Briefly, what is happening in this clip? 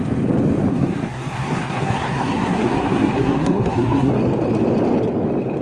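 1970 Pontiac GTO's 400 cubic-inch (6.6-litre) V8 with Edelbrock intake and carb and Flowmaster exhaust, heard as the car drives past.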